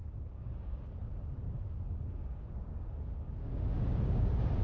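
A vehicle driving on a paved road: steady road and wind noise with a low rumble, growing louder about three and a half seconds in.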